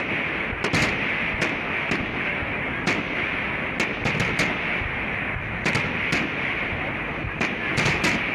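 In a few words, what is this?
fireworks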